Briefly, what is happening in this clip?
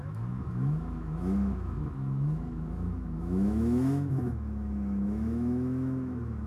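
Drift car engine revving up and down over and over as the throttle is worked through a drift, with tyres squealing and skidding.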